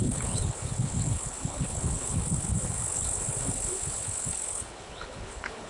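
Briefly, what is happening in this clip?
Insects chirring steadily in one high, unbroken band.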